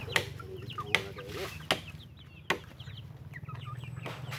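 A flock of young chickens peeping and clucking. Four sharp knocks, evenly spaced, in the first three seconds stand out louder than the birds.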